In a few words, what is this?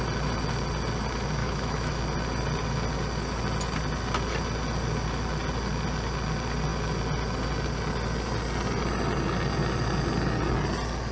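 gas torch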